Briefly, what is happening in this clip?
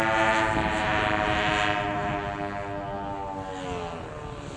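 Twin engines of a giant-scale model Bristol Beaufighter in flight, a steady propeller drone.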